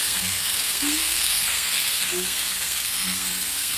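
Steady tape hiss from an old radio aircheck recording, with a few faint short hummed notes, some rising slightly: the singer softly finding her starting pitch before singing unaccompanied.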